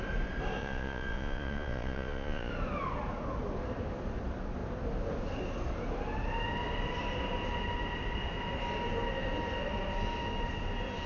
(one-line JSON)
{"title": "Western train station, Zachodnia, Poznan - sliding doors", "date": "2020-03-18 06:33:00", "description": "underpass at the western train station in Poznan. the stairs to the station are separated by heavy, glass sliding doors which make lamenting sound when opening and closing. the knocking sound towards the end is an escalator. it's early in the morning, a few people passing by. train announcements diffused in the long corridor. (roland r-07)", "latitude": "52.40", "longitude": "16.91", "altitude": "79", "timezone": "Europe/Warsaw"}